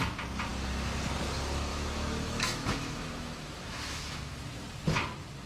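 Low hum of a vehicle engine running, fading out about halfway through. Over it come a few sharp knocks and bangs of boxes being handled and unloaded on a truck bed.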